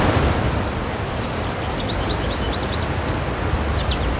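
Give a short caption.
Outdoor field ambience.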